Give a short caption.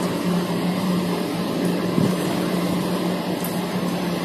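Steady machine hum with one strong low tone running through it, and a few light high clicks over it.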